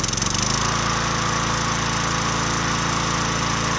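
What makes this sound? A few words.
lawn mower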